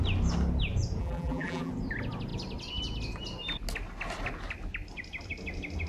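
Small birds chirping and calling, with short downward-sweeping calls and two quick runs of rapidly repeated notes, over a steady low rumble.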